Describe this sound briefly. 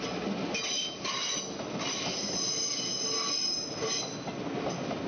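NS double-deck electric passenger train rolling past, its wheels squealing on the rails in repeated high-pitched bouts over a steady rolling rumble.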